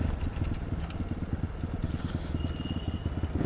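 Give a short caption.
Motorcycle engine running steadily while the bike is ridden, a low pulsing note throughout.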